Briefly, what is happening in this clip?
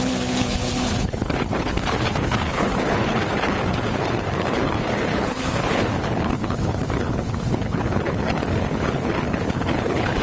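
Onboard sound of a radio-controlled model helicopter in flight: its motor and rotor running steadily under heavy wind noise on the camera's microphone.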